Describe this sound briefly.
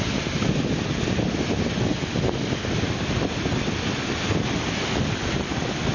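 Sand-and-seawater slurry gushing from the discharge pipe of an HID-CSD-5522 cutter suction dredger onto the reclamation fill, a steady unbroken rush. Wind buffets the microphone.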